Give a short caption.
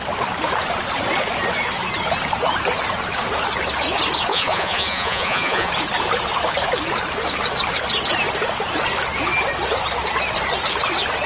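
Steady trickling water.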